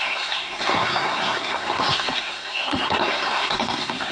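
Kayak paddling on a river: paddle strokes splashing and water rushing along the hull. A few sharp knocks and splashes come about three seconds in and again near the end, the first of them the loudest.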